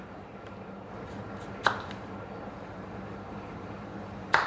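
Kitchen knife slicing through a raw carrot and striking a wooden chopping board: two sharp cuts about two and a half seconds apart, over a steady low hum.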